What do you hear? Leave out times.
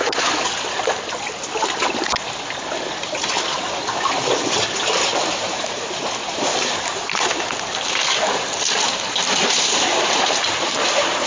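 Sea water sloshing and splashing among rocks and pebbles.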